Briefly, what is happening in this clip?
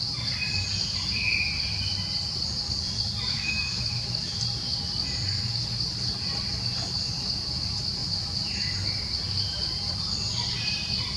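Steady high-pitched drone of insects, unbroken throughout, with scattered short chirps over it and a low steady rumble underneath.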